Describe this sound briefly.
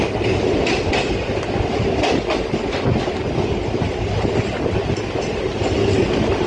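Indian Railways LHB passenger coaches passing close at speed, their wheels rumbling and clattering over the rail joints, with sharp clicks now and then.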